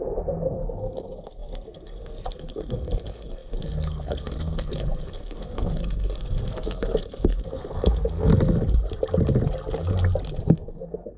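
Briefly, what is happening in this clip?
Underwater ambience picked up by a camera in its waterproof housing: a low, surging rumble of moving water with scattered clicks and crackle.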